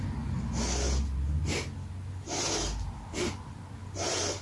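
A woman breathing deeply in and out in a steady rhythm, paced to an exercise. There is an audible breath about every second, long breaths alternating with short, sharp ones.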